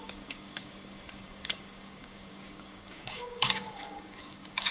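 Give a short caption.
Scattered light clicks and taps of gel-built artificial nail tips being pulled off a practice training hand and set down on a wooden table.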